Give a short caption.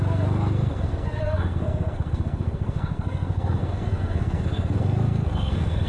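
Yamaha sport motorcycle engine running as it is ridden through city traffic, its note rising and falling with speed and gear changes, with wind rush on the microphone.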